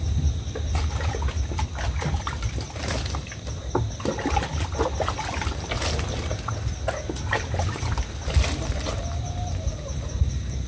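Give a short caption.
Water splashing and trickling as hands scoop it from a bucket and wash the face, in small irregular splashes.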